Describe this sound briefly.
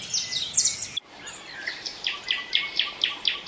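Several songbirds chirping and singing in a dense chorus of rapid high chirps.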